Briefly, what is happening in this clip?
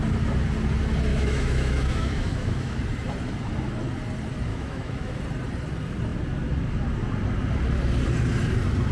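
Street traffic: motor vehicles passing with a steady low engine and tyre rumble that swells and fades several times as they go by.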